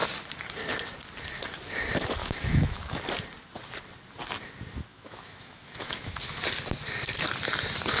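Footsteps on a dirt trail, with scattered clicks and rubbing from a handheld phone being moved about; it goes quieter for a couple of seconds a little past the middle.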